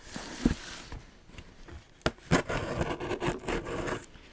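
A cardboard box being cut open with a utility knife: the blade scrapes and rasps along the taped seam, with scattered light clicks and rustles of cardboard.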